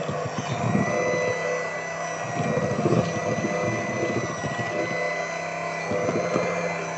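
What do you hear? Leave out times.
Electric hand mixer running with its beaters churning thick cake batter in a stainless steel bowl, the motor giving a steady high whine.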